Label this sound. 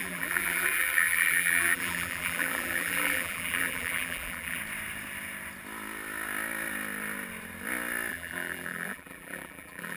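dirt bike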